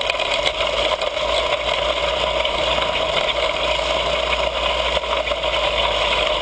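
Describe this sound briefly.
Mini bike's small engine running steadily at an even speed while riding, with a steady low wind rumble on the microphone.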